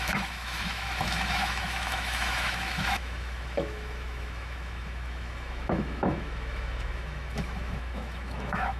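Spicy pork, cabbage and green onions sizzling in a frying pan as a spatula stirs them, knocking and scraping against the pan. The sizzle dies down about three seconds in as the heat is turned off, and scattered spatula knocks go on after it.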